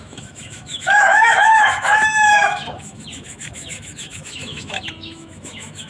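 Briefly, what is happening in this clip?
Toothbrush bristles scrubbing wet mud and rust off a metal motorcycle pedal bracket, in quick scratchy strokes.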